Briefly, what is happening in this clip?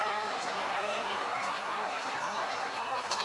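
Footsteps on a wooden boardwalk, a scatter of light knocks, over a steady hiss of outdoor background noise.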